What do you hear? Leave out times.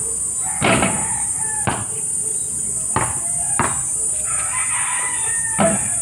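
A basketball bouncing on an asphalt court, in irregular runs of dribbles.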